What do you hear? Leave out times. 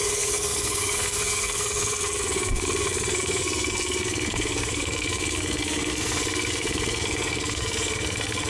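Miniature engine-driven chilli grinding mill running steadily with a fast, even pulsing as it grinds chillies into flakes. Five sharp clicks stand out, spread through the run.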